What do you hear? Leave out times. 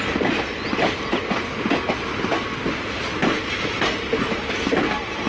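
Passenger train coaches rolling slowly past, their wheels knocking over the rail joints in an uneven clickety-clack of single and paired clacks over a steady rumble.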